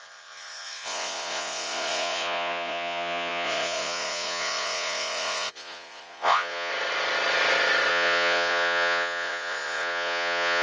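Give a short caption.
A hand-held turning tool cutting a pale wooden blank spinning on a wood lathe: a steady scraping hiss of shavings coming off, with the lathe's steady hum under it. The cut stops and changes several times.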